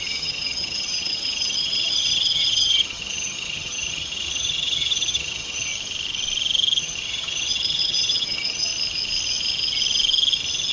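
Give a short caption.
Insect chorus.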